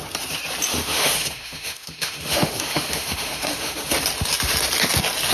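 Cardboard shipping box being opened by hand and its plastic contents handled: irregular rustling and scraping with scattered knocks and taps.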